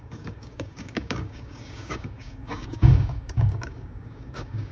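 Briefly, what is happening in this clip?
Light clicks and taps of a phone and steel tweezers being handled on a rubber bench mat.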